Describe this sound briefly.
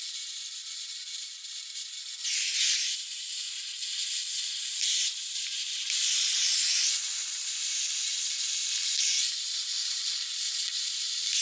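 Gas cutting torch work on the plow's steel frame.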